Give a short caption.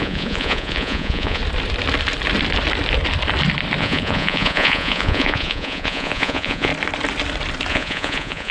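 Mountain bike tyres rolling uphill over a stony, gritty dirt track: a steady crackle of many small clicks from grit and pebbles, with a low rumble underneath.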